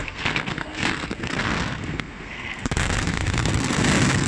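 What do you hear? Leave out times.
Fireworks finale.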